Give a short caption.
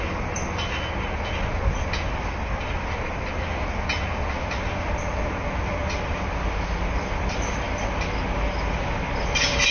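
Sharp metallic clanks from a steel carry frame as it is gripped and lifted.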